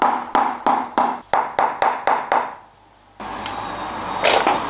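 Rapid, even knocks on an engine's valve cover, about four a second, tapping it loose where it is stuck to its cork gasket. The run stops a little before halfway, and after a short pause a couple of single clunks follow near the end.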